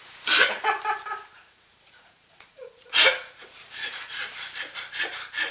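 People laughing in short bursts: two separate outbursts early on, then a quick run of chuckles from about four seconds in.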